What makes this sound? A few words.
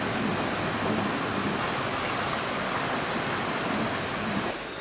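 train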